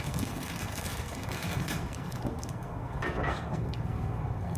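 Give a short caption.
Plastic packaging wrap being pulled off and crinkled around a lever espresso machine's group head.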